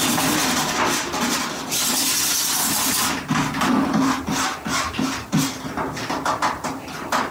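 Hands rubbing and pressing an adhesive silk-screen stencil down onto a curved metal bucket: a soft scuffing for about three seconds, then a string of light clicks and taps.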